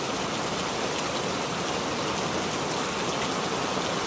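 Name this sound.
rain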